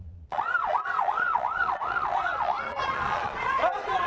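Police van siren wailing in a fast up-and-down sweep, about two and a half cycles a second. From about three seconds in, a crowd's shouting voices join it.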